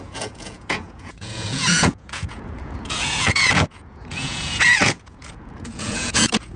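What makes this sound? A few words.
power tool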